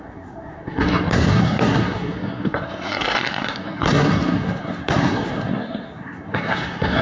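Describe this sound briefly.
Aerial firework shells bursting overhead: about eight sharp booms, several in quick pairs, each trailing off in a long rolling rumble.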